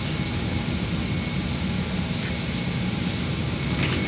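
Steady low rumble and hiss of a CTA 5000-series Bombardier rapid-transit railcar, heard from inside, as it rolls slowly along a station platform. A thin high steady tone comes in near the end.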